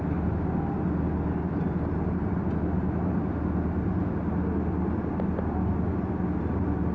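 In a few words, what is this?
ship engine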